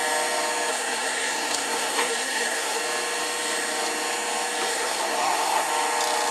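JET 10-20 Plus drum sander running steadily together with its dust collector, a constant machine hum with a steady whine over it. It gets slightly louder about five and a half seconds in, as a board is fed under the drum to be sanded to thickness.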